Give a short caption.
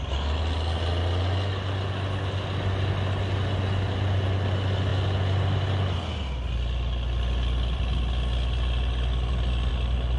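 Heavy diesel engine of a borewell drilling rig running hard and steady.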